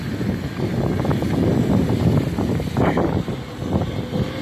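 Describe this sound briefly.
Razor MX650 electric dirt bike under way.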